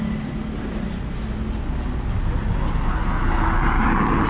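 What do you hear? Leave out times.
Street traffic: a steady low engine rumble.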